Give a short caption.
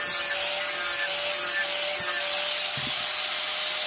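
Hand-held electric angle grinder running continuously, its disc grinding into wood: a steady motor whine with a slight waver under a constant abrasive hiss.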